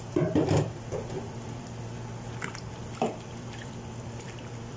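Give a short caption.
A spoon stirring penne pasta into a pot of soup broth, with wet squishing and a few knocks of the spoon against the metal pot.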